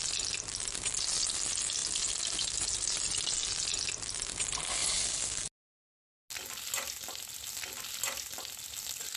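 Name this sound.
frying pan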